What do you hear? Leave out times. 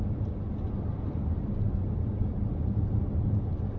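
Steady low rumble of a car driving along a road: tyre and engine noise that stays even throughout, with faint light ticks now and then.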